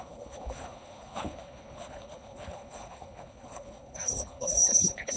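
Bluetick Coonhound puppies scrabbling and rustling on a fabric blanket as they wrestle, faint and scratchy; about four seconds in come a few short, high-pitched squeaks.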